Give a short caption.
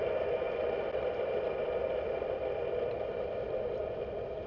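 Longboard wheels rolling over asphalt, picked up by a camera mounted on the board itself.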